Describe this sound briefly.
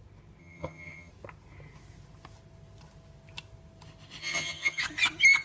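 A few faint clicks and rustles of fingers poking through almonds in a plastic tub.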